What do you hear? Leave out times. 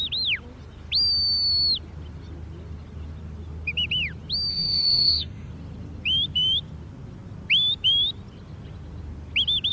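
Sheepdog handler's whistle commands to a working Border Collie.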